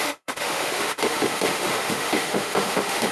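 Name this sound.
knocking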